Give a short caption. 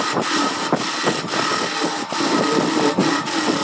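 Wood lathe spinning a wooden vessel while a hand-held chisel cuts into it, a continuous scraping hiss of the tool on the wood broken by many brief dips.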